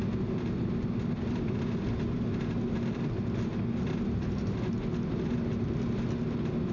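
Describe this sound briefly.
Steady cabin noise of a Boeing 767-300 taxiing, heard from inside the cabin: the twin jet engines running at taxi power under an even low rumble with a low steady hum.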